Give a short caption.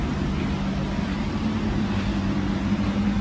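A Ford F-150 Raptor's 3.5-litre twin-turbo V6 idling, a steady low hum.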